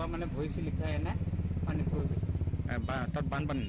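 An engine running steadily with an even low pulse, under people's voices.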